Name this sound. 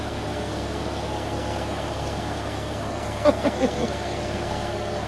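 engine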